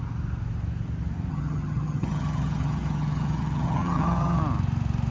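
Vehicle engine and road hum, then after a cut a heavy diesel truck idling close by with a steady, throbbing low hum. A brief voice rises and falls about four seconds in.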